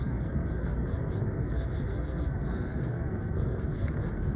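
Pencil drawing on paper: a run of short, irregular scratching strokes as letters are sketched, faint.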